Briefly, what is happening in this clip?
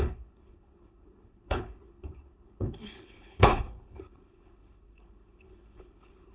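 Handling knocks and clunks on a front-loading washing machine's porthole door, a handful of separate knocks.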